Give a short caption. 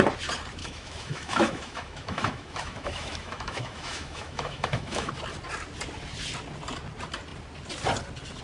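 Scattered clicks, knocks and rubbing of hard plastic as a 2017 Nissan Pathfinder's radiator fan assembly is worked loose and shifted by hand in the engine bay.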